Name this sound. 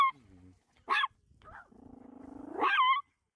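dog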